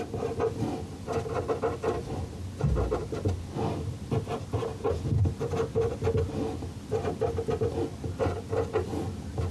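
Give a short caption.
Felt-tip pen writing on paper: faint scratchy strokes in quick clusters, one word after another.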